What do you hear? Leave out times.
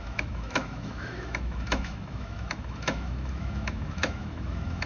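Inkjet printer printing a photo, its paper slowly feeding out.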